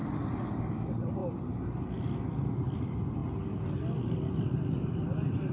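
Steady low rumble of a van's engine and road traffic at a roadside, with faint voices in the background.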